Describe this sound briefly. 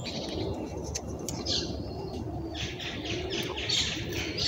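Small birds chirping in the trees: a few quick clusters of high chirps.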